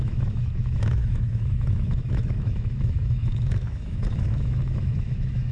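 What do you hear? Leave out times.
Mountain bike being ridden along a rough trail, heard from a camera carried on the rider: a steady low rumble of wind and rolling on the microphone, with scattered knocks and rattles from the bike.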